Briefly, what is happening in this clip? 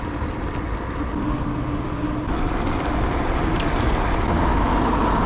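Steady riding noise on a mountain bike.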